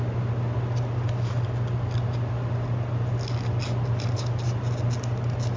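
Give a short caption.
Scissors snipping through a self-adhesive craft foam sheet in a few scattered clusters of small cuts, over a steady low hum.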